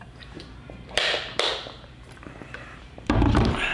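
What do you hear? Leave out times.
A man breathing out hard through an open mouth after gulping water, his mouth burning from spicy noodles.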